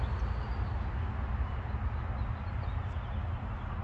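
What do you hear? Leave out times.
Outdoor ambience: a steady low rumble with faint, scattered bird chirps and an occasional light knock.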